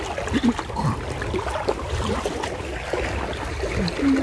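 Muddy floodwater sloshing and swirling as people wade waist-deep and swim through it. A short voice sound near the end.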